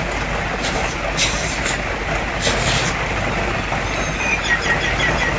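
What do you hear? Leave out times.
Steady hiss of rain mixed with the splashing trickle of a small garden fountain. A few short high bird calls break in, one of them a quick run of chirps.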